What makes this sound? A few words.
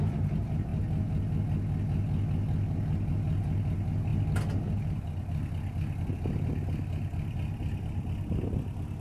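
car engine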